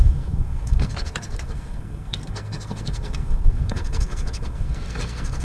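A coin scraping the silver latex coating off a paper scratch-off lottery ticket in short, irregular strokes, with a quieter lull around the middle.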